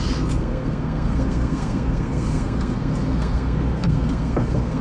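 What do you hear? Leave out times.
Flexible weatherstripping being handled and pressed into a door jamb: soft rubbing.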